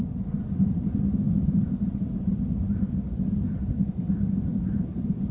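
A steady low rumble, a little louder from about half a second in.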